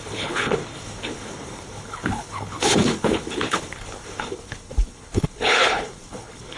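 Clothing rustling and a body scuffing and shifting on a carpeted floor as a man with zip-tied hands rolls over and gets to his feet. A sharp crack with a few quick clicks comes about two and a half seconds in and is the loudest sound, and there is a single low knock a couple of seconds later.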